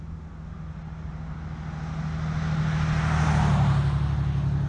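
Engine of a passing motor vehicle: a steady low hum that grows louder over the first three seconds or so, with a rushing sound peaking about three and a half seconds in.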